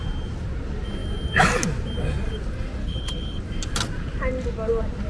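Railway ticket vending machine returning the IC card and issuing the ticket: short high beeps repeating every second or so, a few sharp clicks, and one louder clatter about one and a half seconds in, over a steady low hum of station background noise.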